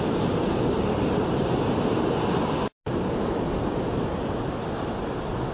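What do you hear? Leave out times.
Ocean surf breaking and washing up the beach, a steady rushing that swells and eases slowly.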